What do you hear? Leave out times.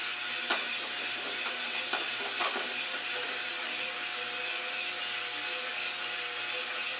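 Iroaster600 drum coffee roaster running with green beans tumbling in the drum, early in the roast.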